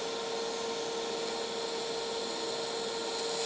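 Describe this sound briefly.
DC TIG welding arc started with high frequency, on a galvanized washer and steel bicycle sprocket. Over a steady hum.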